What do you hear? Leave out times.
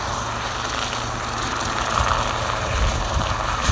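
Sikorsky S-76C+ twin-engine helicopter taking off and flying away.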